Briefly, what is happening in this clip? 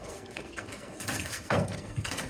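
Handling noise from a bundle of steel roofing sheets being tied with rope: irregular knocks, scrapes and rustles, with a few sharp thumps.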